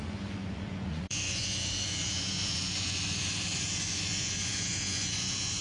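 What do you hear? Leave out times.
Small cordless pet paw trimmer buzzing steadily as it clips the fur between a dog's paw pads.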